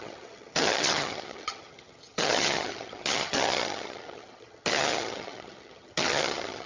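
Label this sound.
fireworks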